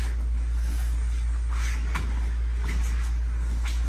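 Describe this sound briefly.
Two people sparring on foam mats: sporadic short scuffs and light hits from their feet and gloves, over a steady low hum.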